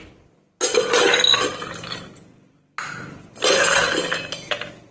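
Raw peanuts rattling against stainless steel as they are scooped with a steel tumbler and poured into steel bowls, with metal clinks of the tumbler on the containers, in three separate pours.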